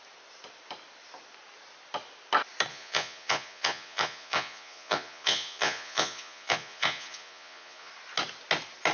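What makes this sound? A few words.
wood chopping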